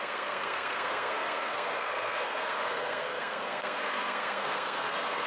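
Vintage tractor engines running steadily as the tractors drive slowly past one after another.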